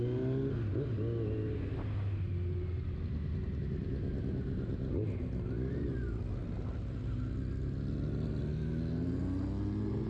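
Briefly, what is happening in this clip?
Motorcycle engine heard from the rider's own bike, rising in pitch as it accelerates and dropping back at each gear change, over and over.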